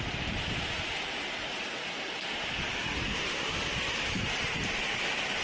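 Heavy rain pouring steadily, with gusts of wind buffeting the microphone now and then as low rumbles.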